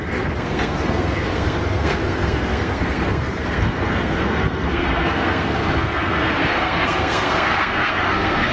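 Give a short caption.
Airbus A320-family jet airliner's engines running loud on the runway.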